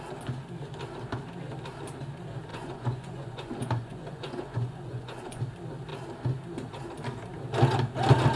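Brother FS60X computerised sewing machine stitching slowly through a thick, many-layered denim jeans hem at its low speed setting. Its motor hums steadily while the needle punches through the layers, and it gets louder for the last second or so.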